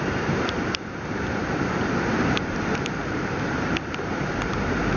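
Steady rushing roar of a swollen, flooding river in spate, its muddy water churning fast, with a few faint ticks.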